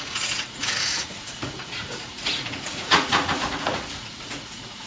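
Rustling and flapping of a fabric umbrella being opened and shaken, in several rough bursts, the loudest a little past three seconds in.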